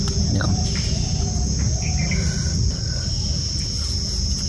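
Insects trilling in a steady, unbroken high-pitched drone, with a low rumble underneath and a few soft clicks.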